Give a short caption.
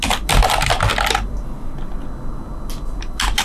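Computer keyboard keys clacking under typing.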